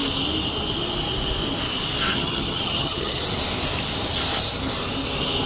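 Garden hose spray nozzle hissing steadily as a jet of water sprays across a screen door's mesh; the spray cuts off suddenly near the end.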